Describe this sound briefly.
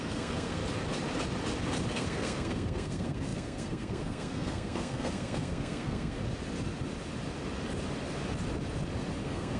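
An empty coal train's hopper cars rolling past at a steady speed: a continuous rumble of steel wheels on rail, with wheels clicking over the rail joints.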